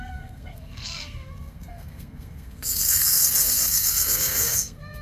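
Stray cats meowing as they come running: one meow at the start, a second with a wavering pitch about a second in, and a third starting near the end. The loudest sound is a harsh, even rush of noise, like a hiss, that starts abruptly about three seconds in and cuts off two seconds later.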